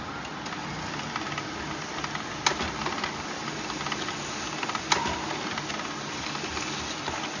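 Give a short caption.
Canon imageCLASS laser multifunction printer with a freshly fitted primary charge roller, running a test print.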